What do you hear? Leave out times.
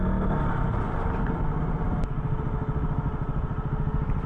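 Motorcycle engine running while riding, its pitch rising and falling a couple of times with the throttle.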